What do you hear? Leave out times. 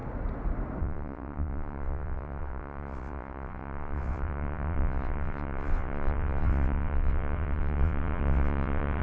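Boeing E-3A Sentry's four Pratt & Whitney TF33 turbofans at takeoff power.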